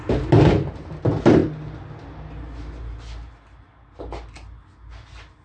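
Knocks and clunks of objects being handled: a pair about half a second in and another pair about one and a half seconds in, over a low hum that stops about three and a half seconds in, then a few fainter knocks near the end.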